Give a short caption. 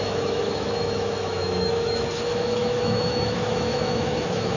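Bissell Swivel upright vacuum cleaner running steadily on carpet as it is pushed back and forth, with a steady motor hum and a thin high whine, and a few short bursts of hiss along the way.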